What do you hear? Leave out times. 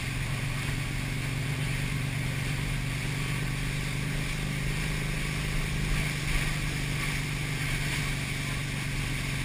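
Motorboat engine running steadily at speed while towing, with the rush of water from the churning wake and wind on the microphone.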